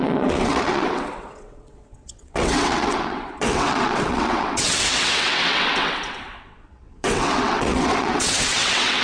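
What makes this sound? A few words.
rifle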